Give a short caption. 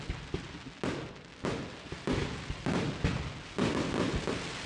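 Aerial firework shells bursting in a steady series of sharp bangs, each trailing off in an echo.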